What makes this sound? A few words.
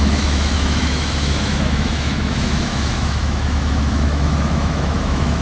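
traffic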